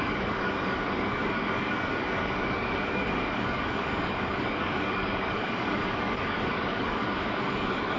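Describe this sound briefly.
Steady flight-deck noise of a Fokker 100 in flight: an even rush of air mixed with the hum of its Rolls-Royce Tay turbofans and a few constant high whine tones, unchanging throughout.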